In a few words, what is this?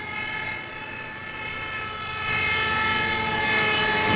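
aircraft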